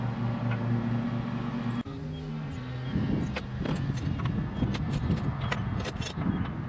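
A steady motor-like hum of a few even tones, broken briefly about one and a half seconds in. From about two and a half seconds in comes a run of short metallic clinks and ticks from a wrench on the bolts of the steering gearbox mounting on the truck frame.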